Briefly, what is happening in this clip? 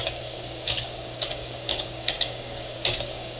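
Typing on a computer keyboard: a dozen or more separate keystrokes at an unhurried, uneven pace, over a steady low hum.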